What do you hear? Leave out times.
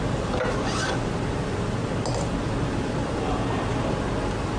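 Optical mounts being handled on a metal optical rail: a few short clicks and knocks as a post holder and rail carrier are moved and set down.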